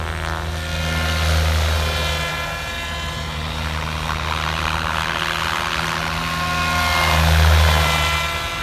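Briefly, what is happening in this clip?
SAB Goblin 570 Sports electric RC helicopter flying aerobatics: a steady rotor buzz with an electric-motor whine whose pitch rises and falls, swelling louder several times as it passes close.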